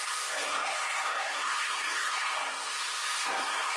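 Angle grinder with a poly strip disc whining as it strips black primer off the steel front panel of a VW campervan, a steady motor whine over the hiss of the disc on the paint. The whine dips in pitch briefly twice as the disc bears on the panel.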